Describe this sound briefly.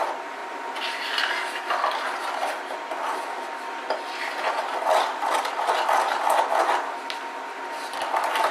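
Metal spoon stirring and scraping round a glass mixing bowl, beating flour into chocolate batter in quick repeated strokes with a couple of short pauses.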